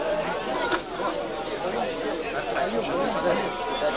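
Several people talking over one another in casual conversation.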